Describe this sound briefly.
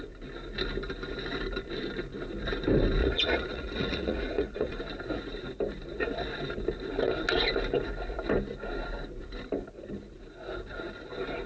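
Wind and water noise while sailing a Sunfish dinghy, rising and falling in gusts.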